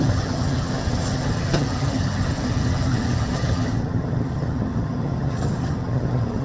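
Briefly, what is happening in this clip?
Kitchen work sounds over a steady machine hum: scattered small clicks and knocks.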